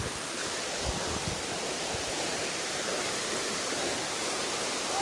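Waterfall pouring down a rock face into a shallow pool: a steady, even rush of falling and splashing water.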